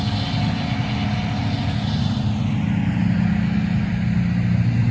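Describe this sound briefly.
Tractor-drawn forage harvester running steadily in a grass field, a low, even engine hum.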